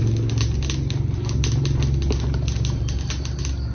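Light, irregular clicks and rustles of small items being handled in a plastic mesh basket, over a steady low rumble.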